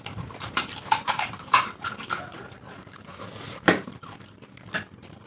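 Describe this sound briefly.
Crisp, hollow pani puri shells crunching as they are bitten and chewed, and cracking as they are broken open by hand.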